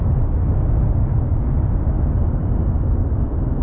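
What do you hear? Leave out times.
Car driving at road speed: a steady low rumble of tyre, engine and wind noise.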